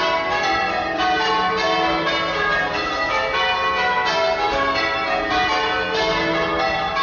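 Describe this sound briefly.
Church tower bells ringing in a continuous, rapid succession of strikes, each bell's tone overlapping the ringing of the others.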